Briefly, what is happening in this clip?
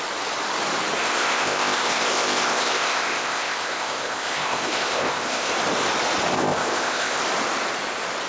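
Ocean surf washing onto a beach.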